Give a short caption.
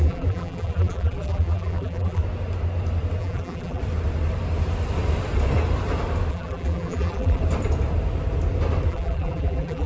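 Volvo B5L hybrid double-decker bus heard from inside on the upper deck while under way: a steady low drone with road noise and occasional rattles.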